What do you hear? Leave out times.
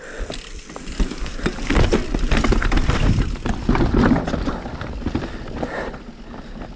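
Downhill mountain bike running down a dry, rough dirt trail: tyres on dirt and the bike rattling and knocking over bumps.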